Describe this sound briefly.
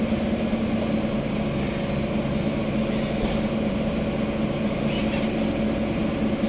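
Mercedes-Benz Conecto K articulated city bus heard from inside the cabin.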